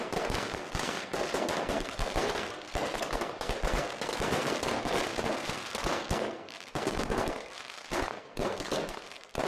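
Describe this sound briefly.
Fireworks going off in a dense, rapid run of sharp bangs and crackling.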